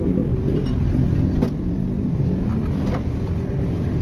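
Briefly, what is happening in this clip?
A steady low rumble of a running motor vehicle engine.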